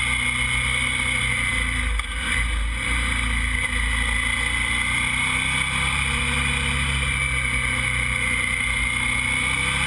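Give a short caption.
KTM motorcycle engine running steadily under way.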